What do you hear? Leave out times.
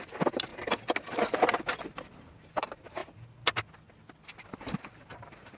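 Irregular clicks, clinks and light knocks of metal tools and bolts being handled while parts are unbolted in a car's engine bay.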